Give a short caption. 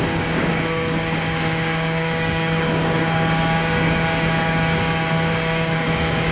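Bixler RC plane's electric motor and propeller whining steadily in flight, over a rush of wind on the onboard microphone.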